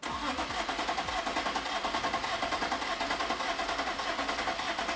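BMW S52 straight-six in an E30 being cranked over by its starter, an even rapid pulsing of the turning engine, without catching on its first start attempt.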